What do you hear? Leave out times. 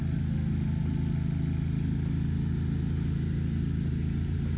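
Mud motor on an aluminium jon boat running steadily under way, a low, even engine drone with water rushing along the hull.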